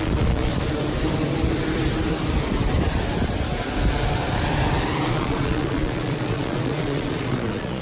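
Gannet Pro waterproof quadcopter drone's propellers humming steadily as it hovers low over the water, over a wash of wind noise. Near the end the hum drops in pitch as the drone settles down toward the water surface.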